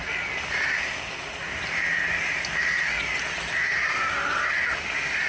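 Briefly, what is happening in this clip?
Birds calling, a series of short caw-like calls, over the steady sizzle of pakoras deep-frying in hot oil in an iron karahi.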